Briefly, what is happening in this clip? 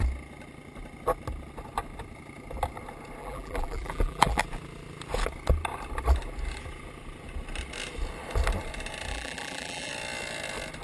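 Dirt bike engine running at trail speed, heard from the rider's helmet.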